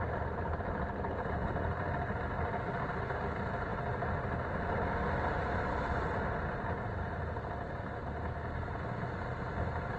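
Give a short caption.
Polaris Sportsman 570 ATV's single-cylinder engine running at a steady trail pace, mixed with tyre noise on a wet, muddy dirt trail.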